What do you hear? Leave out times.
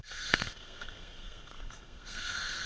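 Scuba regulator hissing as a diver breathes at the canal surface.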